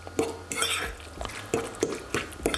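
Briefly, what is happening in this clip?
Canned tuna and chopped parsley being mixed in a bowl.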